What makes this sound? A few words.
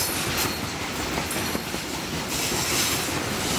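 freight train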